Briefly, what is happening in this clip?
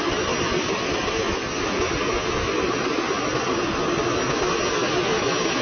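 Jet engines of a Boeing 737 airliner running as it rolls along the runway and taxis: a steady rush of engine noise with a thin high whine.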